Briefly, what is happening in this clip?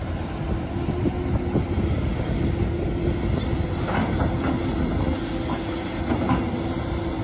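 Sumitomo Kobelco crawler excavator working under load: a steady diesel engine rumble with a hydraulic hum.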